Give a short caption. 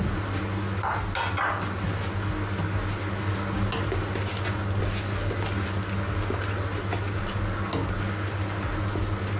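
Kitchenware knocking against a large stainless steel stockpot.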